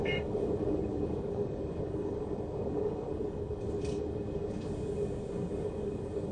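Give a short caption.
Diesel train running along the track, heard from the driver's cab.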